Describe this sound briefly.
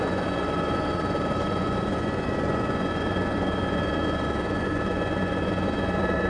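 Helicopter engine and rotors running steadily in flight, heard from inside the cabin.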